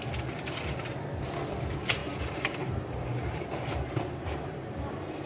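A sheet of white paper rustling and crinkling as gloved hands handle it and lay it over a cardboard tray, with a couple of sharper snaps midway.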